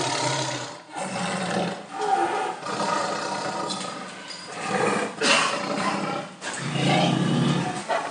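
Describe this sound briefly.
Lion roaring repeatedly.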